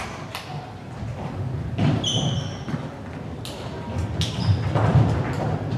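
Echoing sports-hall background: scattered thuds and knocks, with a brief high squeak about one and a half seconds in.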